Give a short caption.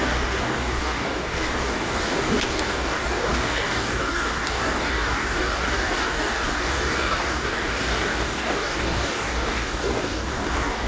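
Small stream running fast over riffles: a steady, even rushing of water.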